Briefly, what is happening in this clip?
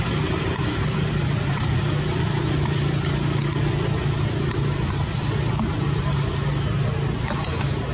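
Outdoor background noise: a steady low hum like a running engine or distant traffic, with scattered short high clicks.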